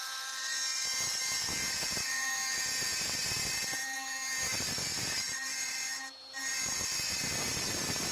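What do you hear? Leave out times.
Milwaukee M18 Fuel cordless die grinder running wide open at its fixed speed, grinding a notch into a rusty ATV skid plate. A steady high whine over a harsh grinding hiss, dipping briefly a few times.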